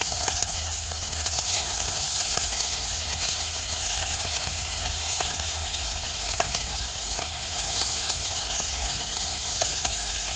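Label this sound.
frying fish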